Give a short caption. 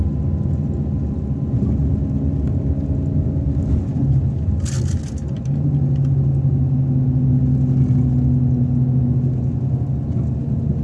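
Scania K420 coach engine running steadily at cruise, with tyre and road rumble, heard from inside the passenger cabin.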